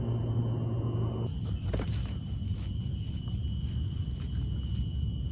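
Steady, high-pitched drone of forest insects. A low hum stops about one and a half seconds in, and faint footsteps on a dirt trail follow.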